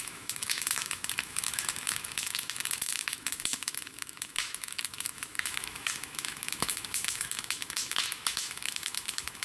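Campfire of logs and green spruce branches crackling, with many sharp, irregular pops and snaps.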